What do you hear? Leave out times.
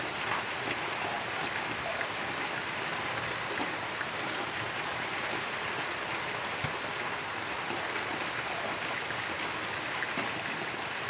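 Rain falling with a stream of runoff pouring off a roof edge: a loud, steady rushing hiss with scattered drop ticks.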